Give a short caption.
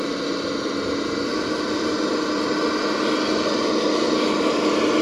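Simulated engine sound played through the Sense Innovations ESS Dual Plus sound module's speakers on a Traxxas TRX4 RC crawler, growing steadily louder as the truck climbs toward the microphone.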